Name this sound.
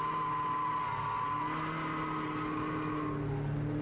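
car engine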